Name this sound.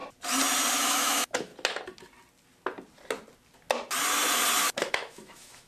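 drill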